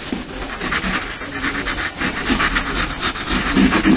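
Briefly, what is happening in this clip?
Yellow colour rubbed quickly back and forth over paper while shading in a drawing: a quiet, rhythmic scratchy rubbing.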